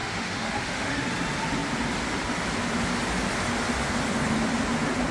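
Montréal Métro train on rubber tyres running through the station, its rolling noise and low motor hum growing steadily louder.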